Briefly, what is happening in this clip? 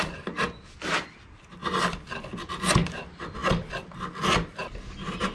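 Wide framing chisel driven by hand into the waste of a chain-cut mortise in a timber beam.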